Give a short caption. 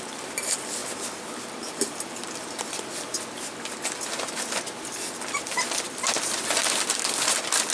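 Rough collie puppies about four weeks old eating from a flat dish while they trample newspaper.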